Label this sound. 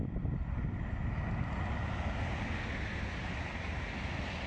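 train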